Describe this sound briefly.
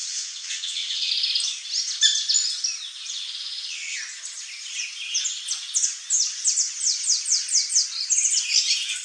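Saffron finches singing.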